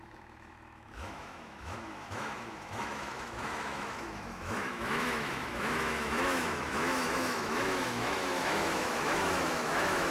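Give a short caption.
Ski-Doo Summit 850X G4 snowmobile's 850 E-TEC two-stroke twin started and revved hard in long pulls on a stand, the track spinning free as the clutches shift.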